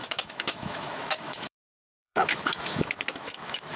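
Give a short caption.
Hand ratchet clicking in quick runs as a bolt on the front brake caliper is turned.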